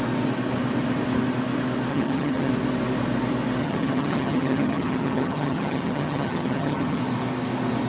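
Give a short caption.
A steady machine hum from a running motor or appliance, at an even level throughout. A few light clicks and taps come from a wire soap cutter being handled.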